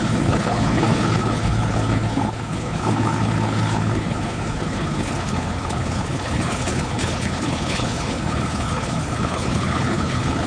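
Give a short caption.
Cessna 172's piston engine and propeller droning steadily inside the cabin during the landing approach.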